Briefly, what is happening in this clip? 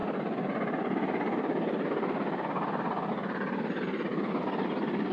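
Two GWR 4-6-0 steam locomotives, a Hall and a Castle, heading a passenger train.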